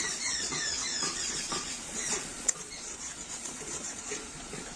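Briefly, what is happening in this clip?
Metal spatula stirring and scraping in an aluminium kadai as semolina is poured into boiling milk.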